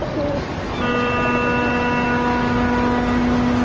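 Film soundtrack: a short warbling, bird-like chirp with a sharp knock at the start, then from about a second in a steady held tone with many overtones, like a hum.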